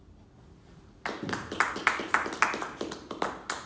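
A small group of people clapping by hand, starting about a second in and going on in a quick, uneven run of distinct claps.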